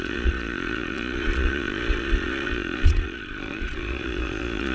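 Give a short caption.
Pit bike's 140 cc YX single-cylinder engine revving up and down on a rough climb.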